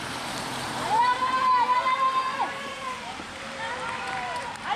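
High voices shouting long, drawn-out calls of encouragement to a passing runner, once about a second in and again around four to five seconds. Underneath is the steady noise of a slow car on a wet road.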